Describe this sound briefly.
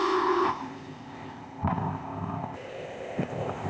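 Drag-race pickup truck engines revving and accelerating hard.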